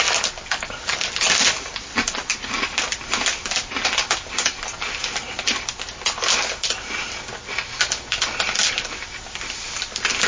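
Plastic snack bag of Combos crinkling as it is handled, a run of irregular short crackles and clicks.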